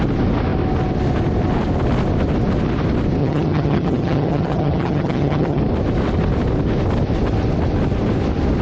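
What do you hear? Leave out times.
Loud, steady wind rushing over the microphone of a moving motorcycle, with a faint steady tone that wavers slightly in pitch beneath it.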